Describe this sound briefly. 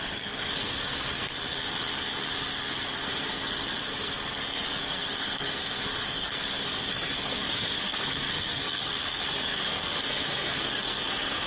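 Steady rotor and engine noise heard from aboard a hovering rotorcraft.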